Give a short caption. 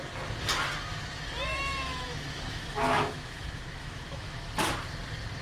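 A domestic cat giving a few short, high meows over a steady low hum, with three brief noisy bursts between them.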